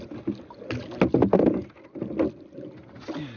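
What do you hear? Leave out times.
Water splashing and sloshing against a small outrigger boat, with irregular knocks and thumps from a wooden paddle and gear being handled aboard.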